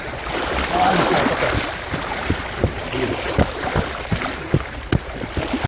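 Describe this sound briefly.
Steady wash of sea water along a rocky shore.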